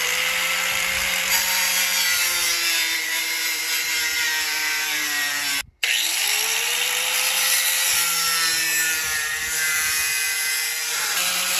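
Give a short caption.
Corded angle grinder cutting through plastic grille supports.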